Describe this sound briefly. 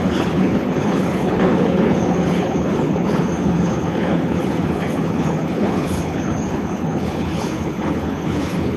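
Metro train running through a tunnel, heard from inside the passenger car: a steady rumble of wheels and running gear, with brief faint high wheel squeals now and then.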